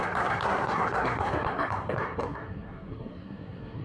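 Audience applauding; the clapping thins out and stops about two and a half seconds in.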